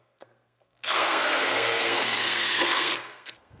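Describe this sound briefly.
Sheet steel being hammered on a stake.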